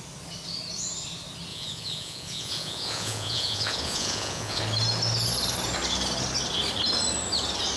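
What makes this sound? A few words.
birds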